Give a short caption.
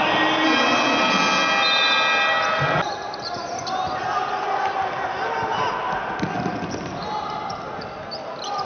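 Live arena sound from a basketball game: a ball bouncing on the hardwood court amid voices of players and crowd echoing in a large hall.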